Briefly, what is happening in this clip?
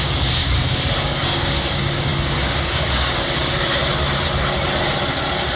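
Metra bilevel passenger coaches rolling past close by: a steady rush and rumble of steel wheels on rail, under the drone of the train's diesel locomotive working under load.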